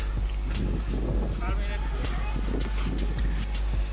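Live sound from a boxing bout: boxers' footsteps and shuffling on the ring floor with scattered knocks and glove thuds, faint voices, and a steady low hum.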